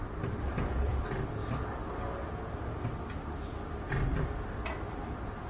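A sparrow's beak tapping on window glass: irregular sharp taps, about seven in all, the loudest a pair about three and a half seconds in.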